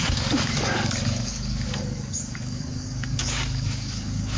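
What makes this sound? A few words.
rooster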